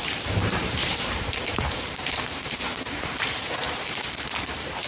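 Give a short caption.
Heavy rain falling steadily, a constant hiss with many close drops ticking sharply on hard surfaces.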